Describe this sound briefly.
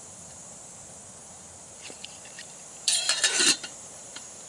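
Metal camp kettle being handled and set onto a small canister stove: a few light clicks.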